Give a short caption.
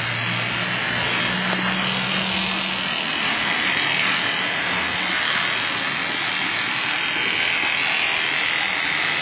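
Electric dog-grooming clipper running steadily as it shaves through a dog's heavily matted coat.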